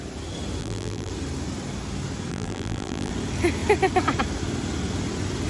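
Steady low rumble of city traffic, with a brief burst of quick laughter about four seconds in.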